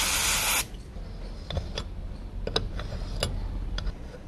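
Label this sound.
spray can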